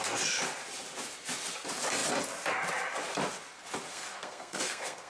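Cardboard boxes being handled: a long white cardboard box sliding and scraping against a larger cardboard box as it is lifted out, with a few short knocks in the second half.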